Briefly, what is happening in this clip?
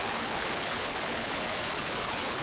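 Loud, steady rush of airflow over a camera mounted on a Wot 4 radio-controlled model plane in flight, with a faint hum from its motor underneath.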